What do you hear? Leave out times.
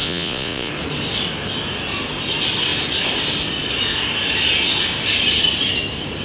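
Budgerigars in a nest box chirping in a continuous high chatter, played back from a video over a hall's speakers.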